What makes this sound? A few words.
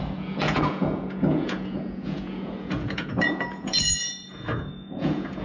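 impact wrench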